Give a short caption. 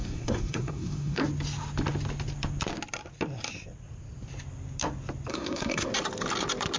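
Plastic power steering fluid reservoir being handled and worked loose from its mount: scattered sharp clicks and knocks.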